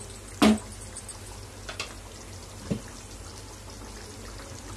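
Thick tomato pulusu simmering in a nonstick pan with faint bubbling. A wooden spatula knocks sharply against the pan about half a second in, and a couple of fainter clicks follow.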